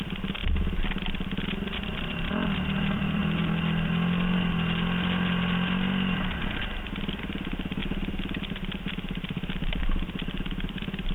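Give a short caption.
2002 Yamaha YZ250F's single-cylinder four-stroke engine running under way on a dirt trail, held at a steady pitch early on.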